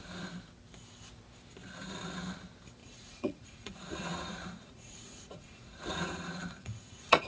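Combed wool being drawn off the tines of a clamped wool comb through a wooden diz: soft rubbing swishes about every two seconds, one for each pull. A couple of light clicks fall between them, the sharper one near the end.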